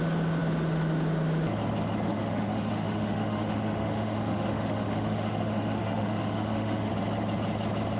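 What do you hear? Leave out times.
Caterpillar D9G bulldozer's turbocharged diesel engine running.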